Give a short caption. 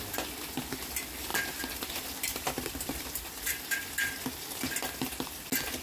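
Rain drips ticking and pattering irregularly on hard surfaces over a low rumble.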